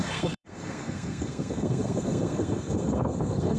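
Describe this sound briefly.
A vehicle on the move, with steady engine and road noise and wind rushing past the microphone.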